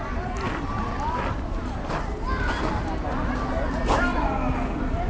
cologne, ehrenfeld, wißmannstr, playground
soundmap d: social ambiences/ listen to the people - in & outdoor nearfield recordings
19 June 2009